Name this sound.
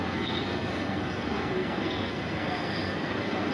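vehicle horn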